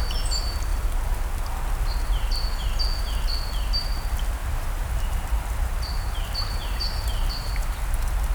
Schloßpark Buch, Berlin - park ambience, late winter afternoon
Schloßpark Buch, park ambience, ducks, tits, woodpecker, traffic
(Sony PCM D50, DPA4060)